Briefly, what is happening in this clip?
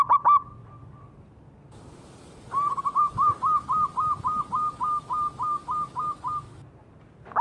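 Zebra dove (perkutut) singing.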